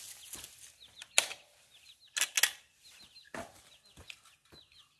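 Baby chicks peeping with many small falling chirps, over sharp clanks and rattles from a wire-mesh coop door being handled and opened; the loudest clank comes right at the start, with a quick double clatter about two and a half seconds in.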